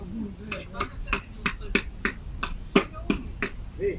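A quick, uneven run of sharp clicks, about four a second, with a voice heard briefly at the start.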